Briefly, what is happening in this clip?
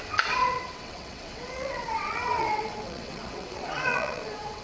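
A baby fussing in several drawn-out, high-pitched wails whose pitch bends up and down.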